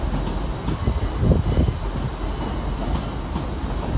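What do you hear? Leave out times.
LNER Class 800 train rolling slowly out of the platform, its wheels squealing again and again in short high chirps on the curved track.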